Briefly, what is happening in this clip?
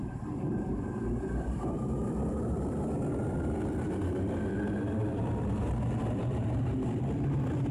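Osaka Metro 30000-series subway train pulling away from an underground platform.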